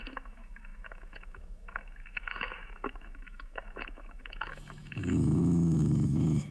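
Black Shiba Inu growling once, a low rumbling growl of about a second and a half near the end, made while being petted: an affectionate growl, not an angry one. Before it, only faint scattered clicks.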